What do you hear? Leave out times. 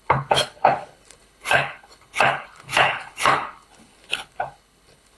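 Chef's knife slicing a raw carrot on a wooden cutting board: crisp cuts that each end in a knock on the board.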